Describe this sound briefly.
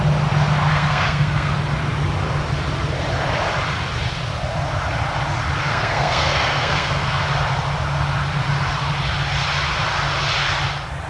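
Airbus A319 jet engines running as the airliner rolls along the runway: a steady low rumble with a hum that slowly falls in pitch.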